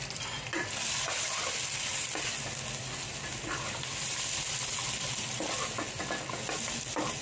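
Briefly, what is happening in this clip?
Sliced onions, garlic and pounded dried shrimp sizzling in hot oil in a wok while a spatula stirs them, with scattered knocks and scrapes of the spatula against the pan.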